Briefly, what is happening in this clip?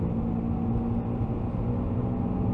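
Car driving at steady speed, heard from inside the cabin: a steady low engine hum over even road and tyre noise.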